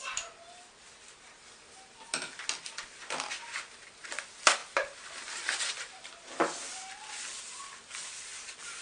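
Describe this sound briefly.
Plastic measuring cups and containers knocked and set down on a wooden table, several sharp clacks scattered through.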